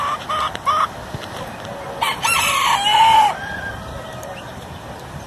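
A few short clucks from bantam chickens, then a bantam rooster crows once, the crow lasting about a second and a half.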